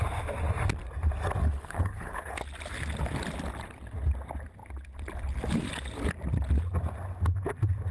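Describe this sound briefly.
Water rushing and splashing over a surfboard-mounted action camera while surfing a wave, with a heavy, continuous low rumble of water and wind buffeting the camera.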